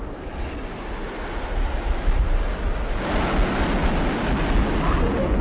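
Jet engine rumble of a formation of one Embraer AEW&C aircraft and four Rafale fighters flying past overhead. It is a deep rushing roar that swells about two seconds in and stays loudest through the middle.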